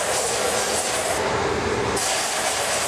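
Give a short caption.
Loud, steady rush of gas flames: a hand-held torch played over hot glass in a sand-casting mould, with the furnace burners of the glass studio running underneath. The hiss swells and fades a few times, over a faint wavering hum.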